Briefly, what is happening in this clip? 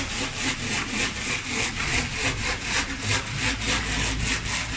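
Rotary die cutting machine running while it die-cuts double-sided tape. It makes a fast, even, repetitive clatter that holds steady throughout.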